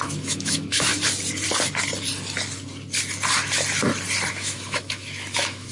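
Hands in thin plastic gloves kneading risen, knocked-back yeast dough in a plastic bowl: faint irregular rustles and soft squishes, with a sharper knock about four seconds in.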